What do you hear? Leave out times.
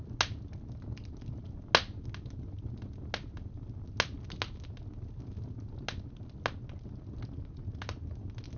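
Fire in a fireplace crackling, with irregular sharp pops over a low steady rumble.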